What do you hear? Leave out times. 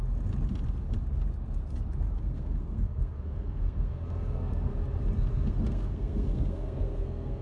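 Car driving on a paved mountain road, heard from inside the cabin: a steady low rumble of road and engine noise.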